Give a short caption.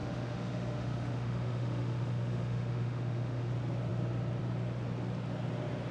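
Steady low machinery hum from a moored ship, typical of its diesel generator running at the quay.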